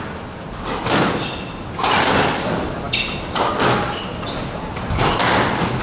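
Squash rally: the ball cracked by rackets and slapping off the walls, sharp hits roughly once a second, with short sneaker squeaks on the wooden court floor between them.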